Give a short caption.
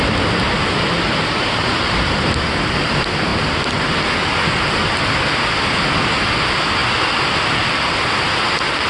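Thunder rolling in a long, deep rumble over steady rain.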